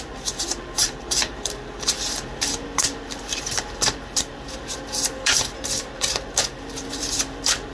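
A deck of Dark Goddess oracle cards being shuffled overhand, with soft repeated flicks of cards sliding off the deck and one sharp snap about three seconds in.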